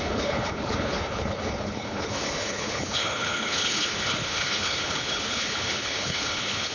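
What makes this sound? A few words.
train horn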